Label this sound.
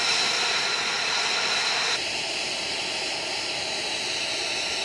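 jet engine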